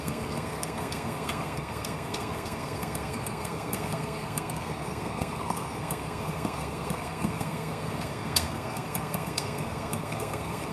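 Besan batter being beaten by hand in a stainless steel bowl: irregular light ticks of the utensil against the steel, with one sharper knock near the end, over a steady background hum.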